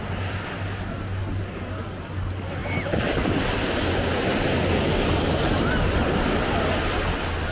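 Surf washing onto a sandy beach, with wind buffeting the microphone. A sharp knock comes about three seconds in, and after it the wash grows louder.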